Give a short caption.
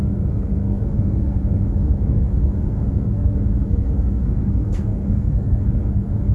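Steady low rumble of a container ship's machinery heard aboard, with a constant hum.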